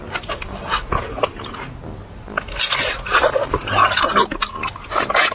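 A person chewing and biting fast food close to the microphone: irregular wet clicks, smacks and crunches from the mouth, busiest in the middle of the stretch.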